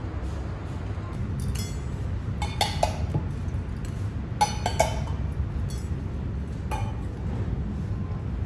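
Stainless steel cat food bowls clinking as cats eat from them and nudge them on the floor: about six light metallic clinks with a short ring, the loudest two near the middle, over a steady low hum.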